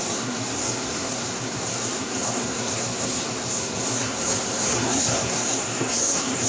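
Airbrush hissing as the artist sprays, over a steady low hum. In the second half the hiss comes in short puffs, about two a second, as the trigger is worked.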